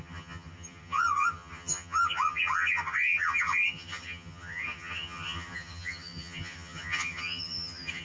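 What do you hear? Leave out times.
White-rumped shama (murai batu) singing loudly: phrase after phrase of rich whistles, rapid warbles and sliding notes.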